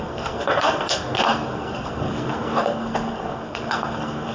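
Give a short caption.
Plastic hair-mask sachet crinkling and crackling in the fingers as it is worked at to tear it open, in many irregular sharp crackles.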